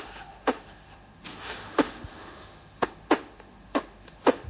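A person punching their own puffed-out cheeks with their fists, forcing air out through pursed lips. About ten sharp pops and puffs come at uneven intervals.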